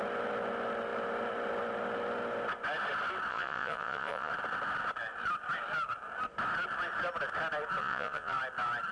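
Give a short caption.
Fire department radio traffic recorded off the air: thin, muffled, unintelligible radio voices. Several times they give way to a steady buzzing tone while the channel stays open.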